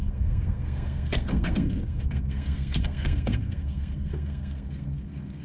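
Clicks and knocks of fishing gear and a plastic tackle box being handled in a pickup truck's bed, in two short clusters about a second in and about two and a half seconds in, over a steady low rumble.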